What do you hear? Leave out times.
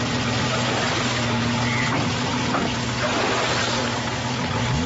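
Vehicle engine running slowly and steadily as it tows a boat trailer, a constant low hum under a hiss of noise.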